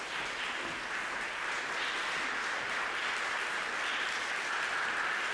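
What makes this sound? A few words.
audience applause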